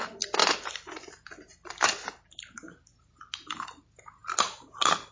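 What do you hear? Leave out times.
Close-up crunching and chewing of hard white chalk-like sticks.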